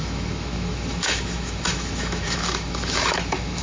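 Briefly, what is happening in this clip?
Small cardboard product box being handled and opened: a few sharp clicks and taps.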